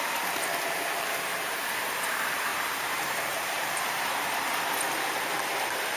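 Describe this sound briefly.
Model train running along the track, heard from a camera riding on it: a steady rushing noise of the train on the rails.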